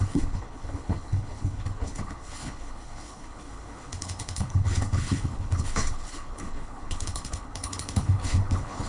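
Typing on a computer keyboard: short bursts of keystrokes with pauses between them, about three bursts in all.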